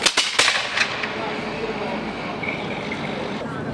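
A ragged volley of flintlock muskets: three sharp reports in quick succession within about half a second, then a weaker fourth shot about a second in, each trailing off in a short echo.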